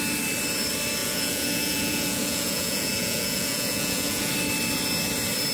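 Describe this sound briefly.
Kobalt 40V Max cordless leaf blower running steadily, blowing water off a car's paint.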